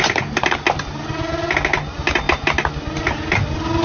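Nerf blasters firing, a rapid clatter of clicks and dart shots coming in quick clusters, with short motor whines in between.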